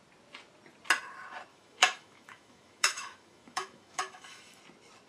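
A handful of sharp clicks and knocks, about one a second, the loudest two near the start, several followed by a brief rustle or scrape, as of small hard objects being handled.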